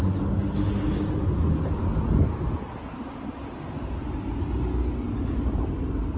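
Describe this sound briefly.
Steady low rumble of car traffic.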